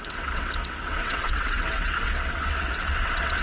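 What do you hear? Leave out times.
Sliding down a firm, hard-packed ski run: a continuous scraping hiss of the board or skis on the snow that swells and fades with each turn. A heavy low wind rumble on the microphone runs under it.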